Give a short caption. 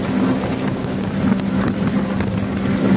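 Jet boat under way at speed: a steady engine drone under the rush of wind on the microphone and water spray.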